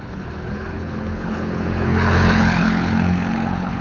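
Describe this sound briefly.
A small motor scooter passes close by.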